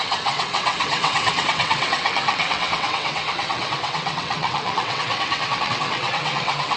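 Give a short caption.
Model locomotive 6201 Princess Elizabeth running steadily on track. Its motor buzzes and its wheels run on the rails, with a fast, even chopping from the piston unit in its tender.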